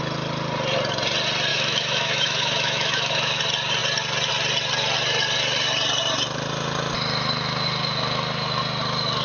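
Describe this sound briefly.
Small engine of a Birla power weeder (rotary tiller) starting up abruptly and running.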